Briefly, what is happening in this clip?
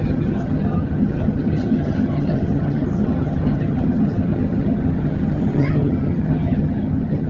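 Tram running along street rails, a steady low rumble heard from inside the car, with indistinct voices in the background.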